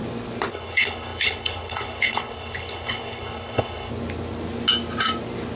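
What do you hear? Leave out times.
A metal eating utensil clinking against glass dishes.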